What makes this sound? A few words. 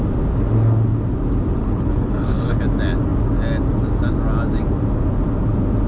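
car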